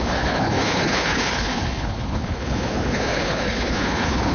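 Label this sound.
ocean waves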